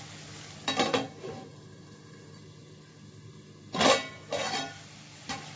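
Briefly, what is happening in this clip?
Egg curry sizzling steadily in a kadai on the stove, with metal utensils clanking against the pan a few times.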